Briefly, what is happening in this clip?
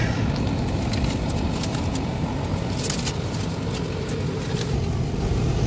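Steady road noise inside a moving car's cabin: the engine and tyres make a low rumble, with a few faint clicks.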